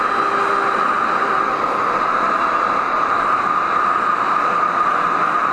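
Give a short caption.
Hair dryer blowing steadily on a wet cat's fur, an even rush of air with a constant hum through it.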